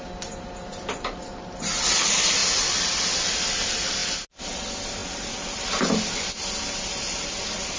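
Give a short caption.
Turmeric-coated squid frying in hot oil in a non-stick pan. A few light taps.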